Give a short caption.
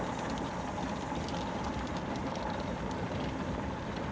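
Golf cart driving along a gravel path: steady, rough running noise from the open cart.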